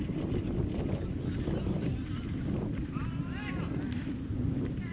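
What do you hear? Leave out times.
Wind buffeting the microphone with a steady low rumble, with voices calling out across the field.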